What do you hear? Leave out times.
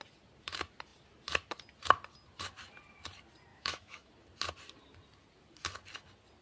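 Kitchen knife slicing fresh chillies on a thick wooden chopping board.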